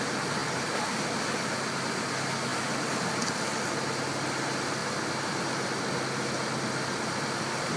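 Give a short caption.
Water taxi's engine running steadily at cruising speed, a constant low hum, over the rushing of its churning wake.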